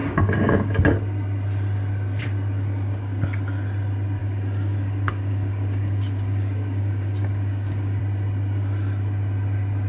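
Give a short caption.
A steady low hum from a running kitchen appliance.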